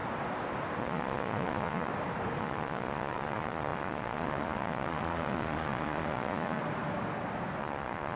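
Steady rushing rumble of road traffic, even throughout, with no distinct events.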